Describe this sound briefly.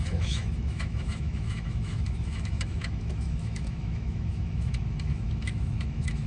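Scattered light metallic clinks and rattles from tools and bolts as a loosened alternator is worked free of its mounting, over a steady low rumble.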